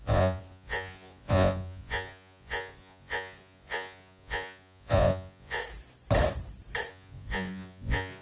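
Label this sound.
practice pad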